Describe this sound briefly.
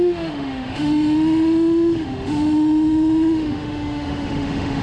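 Yamaha Banshee ATV's twin-cylinder two-stroke engine under way.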